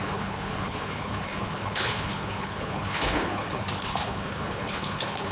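Fork beating egg in a small bowl: a rapid run of clicks against the bowl starting about three and a half seconds in, after a single knock about one and a half seconds in. A steady low hum runs underneath.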